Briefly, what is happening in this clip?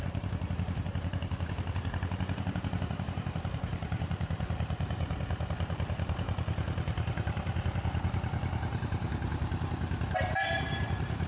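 Antique tractor engine running close by with a steady, rapid pulsing exhaust beat.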